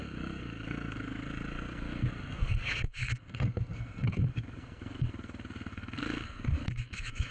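Dirt bike engine running while it rides a rough motocross track, steady at first. From about two seconds in, repeated thumps and knocks from the bike jolting over ruts and bumps break in, with a brief dropout about two and a half seconds in and another cluster of knocks near the end.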